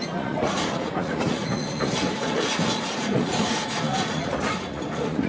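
The Hawaiian Railway excursion train rolling along the track, heard from aboard its open passenger car: a steady running rumble of the cars, with many small clicks of the wheels on the rails.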